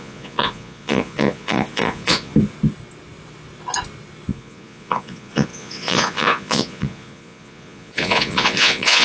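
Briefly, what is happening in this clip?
Sharp clicks and clanks of hand tools and metal hardware being handled, in three bursts.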